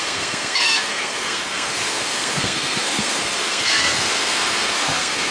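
Two short, high, wavering bird calls, the louder one about a second in and another near four seconds, over a steady rushing background noise.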